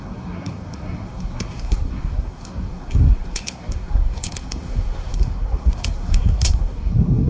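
Balisong trainer being flipped: irregular sharp clicks and clacks as the handles swing around and snap shut against the blade. A low thump comes a little after three seconds in, and low rumbling near the end.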